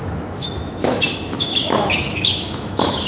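Tennis rally on a hard court: about three sharp racket strikes on the ball, roughly a second apart, with short high-pitched squeaks in between.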